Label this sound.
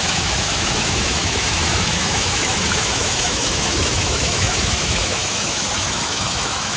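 running water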